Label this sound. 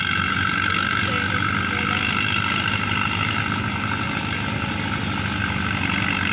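tractor engine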